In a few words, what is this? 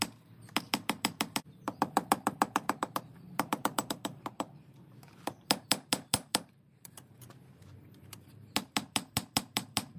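hammer on anvil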